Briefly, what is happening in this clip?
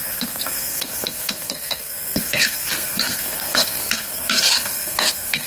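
Metal ladle clinking and scraping against a black iron wok while vegetables, squid and noodles are stir-fried.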